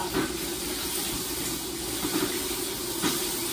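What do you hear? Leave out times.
Shower water running steadily behind a glass shower door, an even hiss, with a couple of faint knocks.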